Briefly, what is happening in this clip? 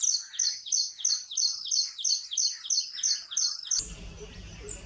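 Outdoor natural ambience of birds calling.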